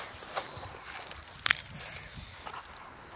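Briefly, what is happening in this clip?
Footsteps on dry leaf litter and dirt, with knocks from handling the camera.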